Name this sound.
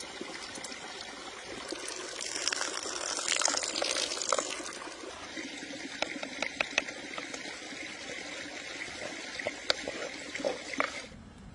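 knife chopping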